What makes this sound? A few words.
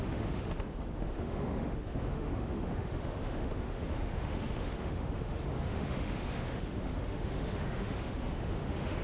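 wind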